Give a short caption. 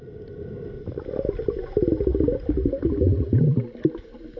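Underwater, a diver breathing through a regulator, the exhaled air bubbling and gurgling in irregular surges.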